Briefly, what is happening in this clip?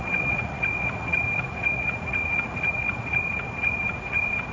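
NOAA 19 weather satellite's APT image signal, FM-demodulated by an RTL-SDR receiver.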